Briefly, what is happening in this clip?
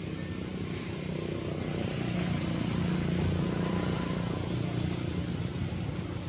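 Steady outdoor background rumble and hiss with a low engine-like hum.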